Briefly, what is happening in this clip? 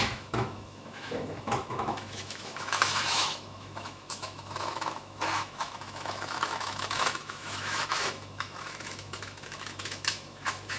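Scissors cutting through a paper pattern piece: an irregular series of short snips.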